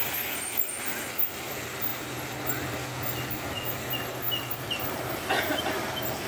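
Mitsubishi Fuso light truck's diesel engine running steadily as the truck pulls past and away up a wet road, with motorcycles going by. A brief rattle comes about five and a half seconds in.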